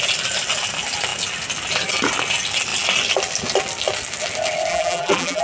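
Oil sizzling in an iron kadai as pieces of a fried flour snack finish frying, with a metal spatula clicking and scraping against the pan. Two short squeaks near the end.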